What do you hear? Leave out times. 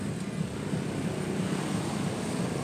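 Steady engine noise of a motor vehicle running nearby.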